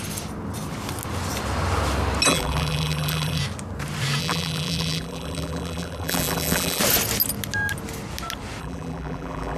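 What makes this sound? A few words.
doorbell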